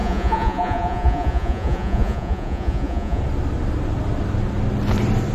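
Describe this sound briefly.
MTR M-Train electric multiple unit coming to a stop at a station.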